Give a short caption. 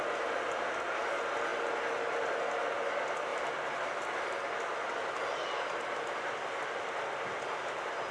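O scale model passenger train running past close by.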